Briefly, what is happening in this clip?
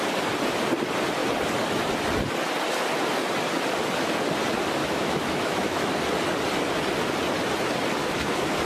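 Fast, silt-laden river rushing steadily over stones, with a couple of faint knocks from the bike or rocks.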